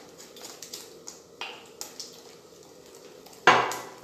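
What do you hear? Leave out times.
Wooden spoon beating eggs, sugar and margarine by hand in a glass bowl, with a run of small clicks and scrapes against the glass.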